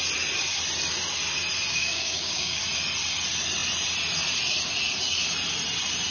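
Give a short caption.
Pressure washer lance blasting a high-pressure water jet across Trex composite deck boards: a steady, unbroken hiss. It is rinsing off the cleaning solution after its dwell time.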